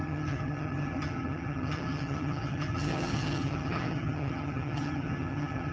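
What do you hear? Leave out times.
Steady hum inside the driving cab of a Vande Bharat electric train, with a constant tone, a few knocks and several short hisses.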